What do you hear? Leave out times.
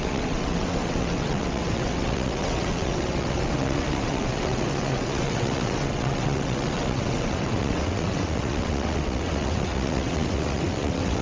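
Waterfall and mountain creek rushing steadily through a narrow rock gorge, a constant even wash of water noise.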